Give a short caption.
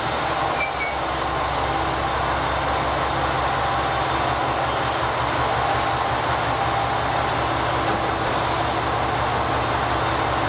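JR Shikoku 2000 series diesel railcars with their diesel engines running steadily as the train rolls slowly along the platform and comes to a stand. A faint squeak is heard a couple of times.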